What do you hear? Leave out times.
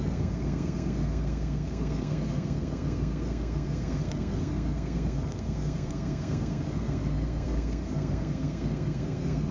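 Cabin noise inside a Boeing 777-200ER taxiing on the ground: a steady low rumble of engines and rolling wheels, with a thin steady whine above it.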